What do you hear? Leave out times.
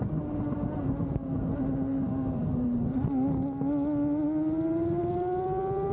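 Onboard sound of a Stohr WF1's BMW-powered engine at high revs, around 12,000 rpm.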